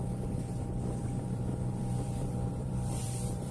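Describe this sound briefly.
Outboard motor of a small boat running steadily at cruising speed, its pitch unchanging, with wind buffeting the microphone and gusts of rushing noise from wind and water over the bow.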